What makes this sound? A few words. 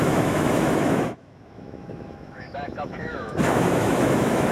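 balloon burner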